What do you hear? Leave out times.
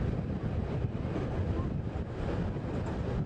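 Rushing wind on the microphone and the rumble of the passenger train running along the track, heard from an open carriage window of the moving train.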